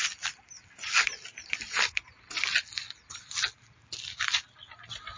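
Footsteps crunching on a dirt track, a step about every half second, dying away about a second before the end.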